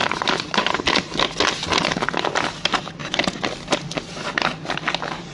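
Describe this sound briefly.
A crumpled paper blind bag wrapped in clear tape crinkling and crackling as hands handle and squeeze it, in several bursts with quieter pauses between.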